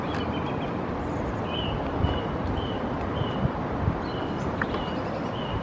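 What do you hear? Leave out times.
A small bird calling in several runs of short, high chirps, over a steady outdoor background hiss.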